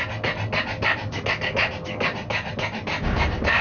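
A man's breathy vocal percussion: a fast rhythmic run of short puffs and clicks from the mouth, several a second, imitating a tap dancer's steps.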